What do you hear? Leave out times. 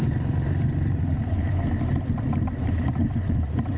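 TVS XL100 moped's single-cylinder four-stroke engine running while riding, a steady rumble mixed with road noise.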